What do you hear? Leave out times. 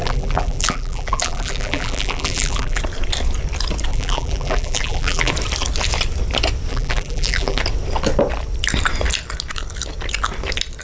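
Close-miked eating: a person biting and chewing food, with crunching and many small wet mouth clicks.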